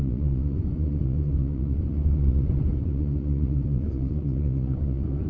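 Steady low rumble inside the cabin of an Airbus A350-900 during the taxi before takeoff, its Rolls-Royce Trent XWB engines at low taxi power.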